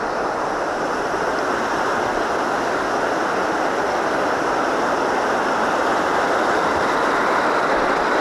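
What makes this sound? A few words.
weir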